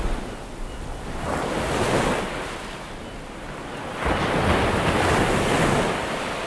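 Ocean surf breaking on a rocky shore, swelling twice, about one and a half seconds in and again around four and a half seconds in, with wind rumbling on the microphone.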